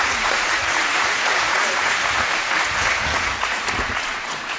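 Audience applauding, a dense, steady clapping that eases slightly toward the end.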